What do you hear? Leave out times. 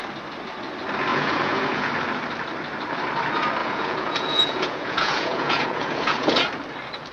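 Old motor vehicles manoeuvring.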